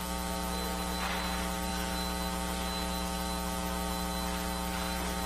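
Steady electrical mains hum with a stack of overtones running through the audio feed. Two faint, brief sounds rise over it, about a second in and again near the end.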